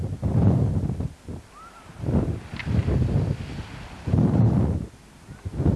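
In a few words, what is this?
wind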